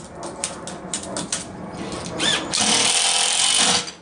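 A few light knocks, then a handheld cordless power tool winds up briefly and runs loudly for just over a second near the end, cutting off sharply.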